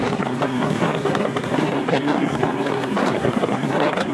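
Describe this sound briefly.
Kawasaki Vulcan 800's V-twin engine running steadily through Vance & Hines Straight Shots pipes with the baffle plugs removed, with wind noise on the microphone.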